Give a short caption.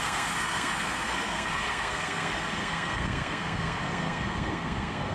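South Western Railway passenger trains running through at speed. First a Class 159 diesel multiple unit under power.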